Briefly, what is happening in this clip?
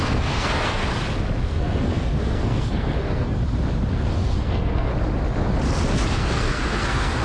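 Wind buffeting the microphone over the rush and splash of water along the hull of a Coco 6.50, a small Mini Transat sailboat under sail. The noise is loud and steady, swelling and easing as the boat meets the waves.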